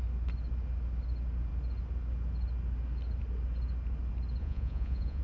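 Steady low hum with short, faint high chirps repeating about twice a second, and a single light click about half a second in.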